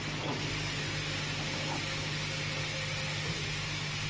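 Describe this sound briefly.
Copper-tube orbital cutting and countersinking machine running: a steady mechanical hum under a constant hiss.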